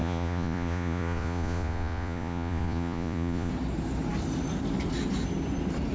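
City bus pulling in alongside at the stop, its engine a deep rumble that eases off about two and a half seconds in, with road traffic behind it and a few short clicks or hisses near the end.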